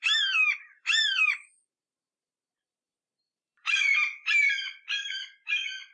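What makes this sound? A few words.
hawk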